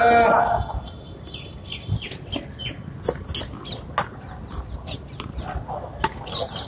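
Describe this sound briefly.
Birds chirping in short, high, scattered calls.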